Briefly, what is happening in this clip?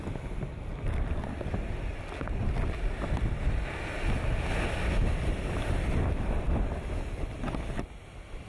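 Heavy storm surf from an approaching typhoon crashing and churning against the base of rocky sea cliffs, in a continuous rumble that swells and eases in surges, with strong wind buffeting the microphone.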